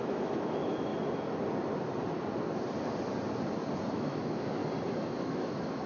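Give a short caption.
Subway train running along a station platform.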